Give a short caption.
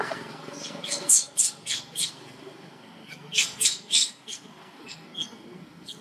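Newborn macaque crying in short, high-pitched squeals, three bursts of several calls each: a distress cry calling for its mother.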